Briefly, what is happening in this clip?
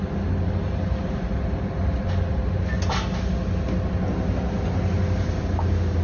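Steady low drone of a power yacht's engines, heard from inside the pilothouse while under way.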